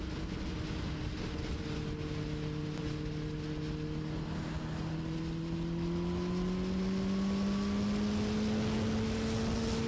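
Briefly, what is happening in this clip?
Honda CBR600RR inline-four through a Two Brothers slip-on exhaust, running steadily at highway cruise with wind rush.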